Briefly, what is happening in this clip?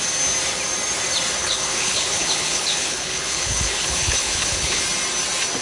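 Insect ambience.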